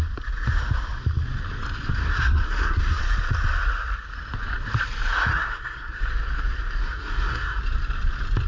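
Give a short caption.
Wind buffeting a body-worn camera's microphone as its wearer glides down a groomed ski run, with a steady hiss of edges on packed snow and frequent low thumps from bumps.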